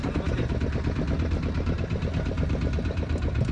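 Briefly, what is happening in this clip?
Fishing boat's engine running steadily, with a fast, even beat and a heavy low rumble.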